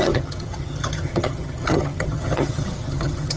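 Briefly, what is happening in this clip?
Irregular light clicks and taps of the plastic CD tray drawer of an Arcam Alpha 6 CD player being handled by hand.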